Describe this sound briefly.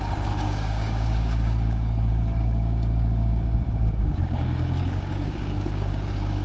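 Kubota MU4501 tractor's four-cylinder diesel engine running steadily under load as it pulls a tillage implement through a flooded rice paddy. The engine sound changes abruptly a few times.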